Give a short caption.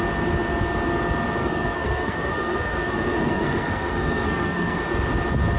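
Standing Southeastern electric multiple unit humming steadily from its onboard equipment, with several high, steady whining tones over the hum.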